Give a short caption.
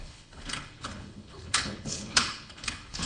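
Clicks and knocks of an interior door being handled.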